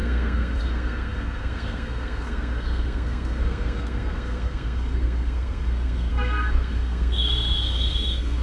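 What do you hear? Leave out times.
Steady city traffic rumble from cars on the street and the bridge roadway overhead.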